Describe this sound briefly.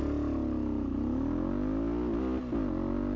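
A single-cylinder 230 cc TBR7 dual-sport motorcycle engine, fitted with a performance camshaft, accelerating hard. The revs climb several times, each climb broken by a brief drop. The rider says the launch bogged because he opened the throttle too fast for the lean carburettor, which has no accelerator pump.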